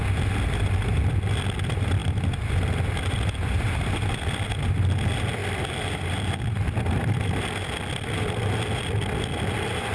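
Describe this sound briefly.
Freefall wind blasting over a GoPro Hero2 camera's microphone, a loud low rumble.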